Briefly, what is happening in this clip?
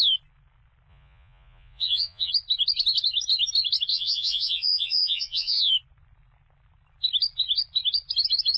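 European goldfinch singing.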